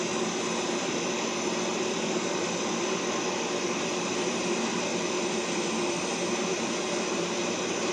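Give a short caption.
Pet grooming blower (high-velocity dog dryer) running steadily, its motor and airflow making a continuous whooshing hum.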